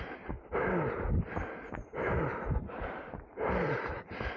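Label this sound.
breathing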